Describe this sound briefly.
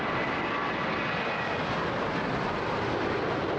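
Jet airliner engines running with a loud, steady roar.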